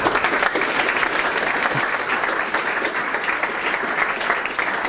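Audience applauding: many people clapping steadily, dying away just after the end.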